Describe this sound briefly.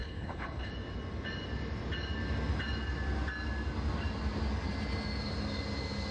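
Amtrak GE P42DC diesel locomotive and its passenger train approaching and rolling past, the engine and wheel noise growing steadily louder.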